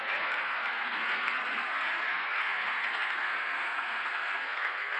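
Audience applauding: a dense, even sound of many people clapping, louder than the lecture speech around it.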